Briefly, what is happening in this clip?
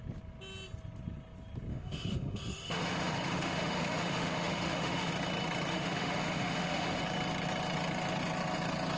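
JCB 3DX backhoe loader's diesel engine running as the machine drives over a field.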